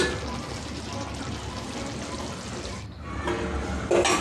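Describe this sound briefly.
Steel ladle stirring and scraping a simmering vegetable curry in a steel kadhai, with a few sharp clinks against the pan over a steady low sizzle.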